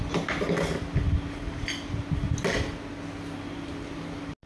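Toy cookware and dishes clinking and knocking as a child handles them: scattered light knocks, with a sharper clink about two and a half seconds in. A steady low hum runs underneath.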